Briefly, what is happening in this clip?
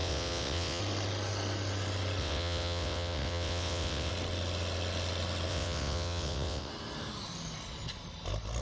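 Heavy tractor diesel engine running hard under load, straining to pull a trailer sunk in soft ground.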